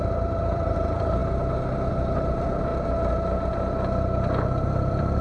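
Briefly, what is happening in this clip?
Ecotec engine of a tube-frame rock crawler buggy running under load, its revs swelling and easing as it crawls, heard close from on board. A steady high whine runs over the engine.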